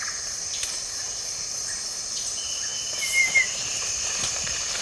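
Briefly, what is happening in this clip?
Tropical rainforest ambience.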